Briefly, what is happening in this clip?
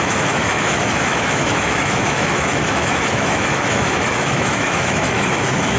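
Jacquard power looms running: a loud, dense, steady mechanical clatter.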